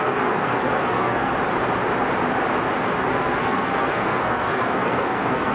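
Steady background noise: an even, unchanging hiss with no distinct events.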